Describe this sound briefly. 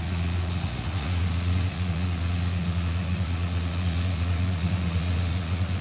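1956 Chevrolet 3100 pickup's 265 V8 idling steadily with a low, even note.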